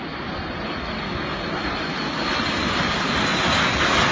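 Jet engines of a formation of aerobatic display jets passing overhead: a steady rushing noise that grows louder as they come closer.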